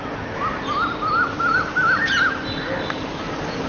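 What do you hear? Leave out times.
A bird singing a quick run of about ten up-and-down notes that climb in pitch, over a steady low background hum.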